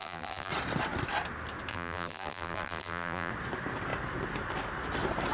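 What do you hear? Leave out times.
Metal camping gear clinking and clattering as it is handled: a string of separate knocks and rattles.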